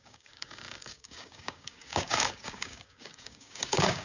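Clear plastic wrap on a cardboard box being cut and pulled open by hand, crinkling and tearing in short bursts, the loudest about four seconds in.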